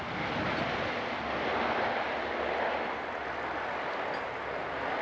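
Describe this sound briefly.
A de Havilland Canada Dash 7 airliner's four turboprop engines and propellers drone steadily as it makes a low, slow, nose-high pass.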